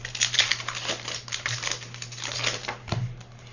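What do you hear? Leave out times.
Foil trading-card packs being crinkled and torn open by hand, in several loud crackling spells, with cards handled in between. A steady low hum runs underneath.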